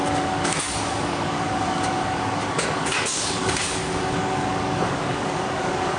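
Pneumatic rivet pullers setting 5/32-inch pulled (pop) rivets in an aluminium wing spar: several sharp pops, some followed by a short hiss of exhaust air, over a steady mechanical hum.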